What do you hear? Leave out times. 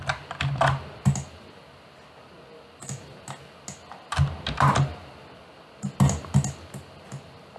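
Computer keyboard keys pressed for shortcuts.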